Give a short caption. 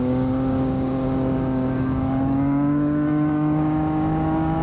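Yamaha MT-09 847 cc three-cylinder engine through an Akrapovic exhaust, accelerating on the move.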